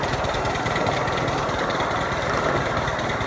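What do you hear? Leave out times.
Ride-on miniature railway train running along its track: a steady mechanical rattle and drone, with a thin high whine held throughout.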